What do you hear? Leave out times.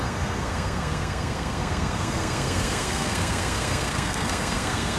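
A car drawing near and pulling up to the curb.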